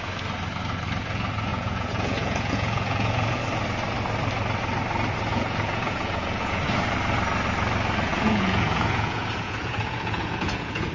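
New Holland 4710 tractor's diesel engine running steadily with an even low hum while hauling a trolley loaded with soil.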